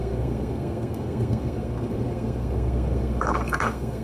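A utensil stirring thick cream sauce in a metal frying pan, with soft wet sounds, then a quick cluster of knocks and scrapes against the pan near the end. A steady low hum runs underneath.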